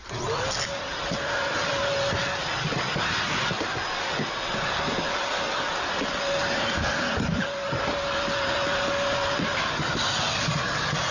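Canister vacuum cleaner switched on a little under half a second in, its motor rising to a steady whine. Its wand sucks up debris from a storage compartment, with frequent small knocks and clicks.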